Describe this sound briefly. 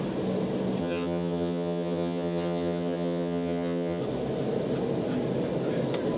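Embraer E195's turbofan engines heard from inside the cabin, spooling up for takeoff.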